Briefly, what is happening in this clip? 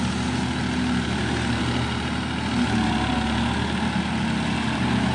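Massey Ferguson 9500 Smart four-wheel-drive tractor's diesel engine running steadily under load, driving a Lemken PTO mulcher that shreds piled leaf trash.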